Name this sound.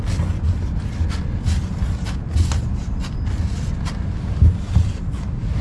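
paint marker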